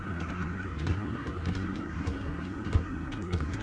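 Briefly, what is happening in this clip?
OO gauge model train running along the layout: a steady motor whine over a low rumble, with sharp clicks of the wheels passing over rail joints.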